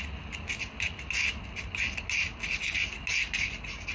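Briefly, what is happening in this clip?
Oil paint being mixed on a palette.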